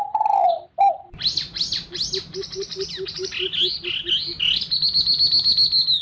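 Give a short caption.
Greater coucal's deep, evenly repeated hooting notes in several long runs, each run rising slightly in pitch, with high chirping and trilling from other birds over them.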